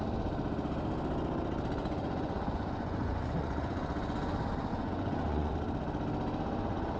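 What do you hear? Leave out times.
Small fishing boat's engine running steadily under way, with water washing past the hull.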